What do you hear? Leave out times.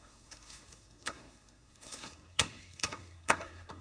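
A long steel screwdriver prying against an Eaton drum-brake shoe and its retaining spring hardware, making irregular sharp metal clicks, clinks and scrapes as the spring is worked loose. A low steady hum sits underneath.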